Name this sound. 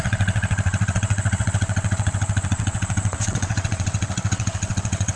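motorcycle engine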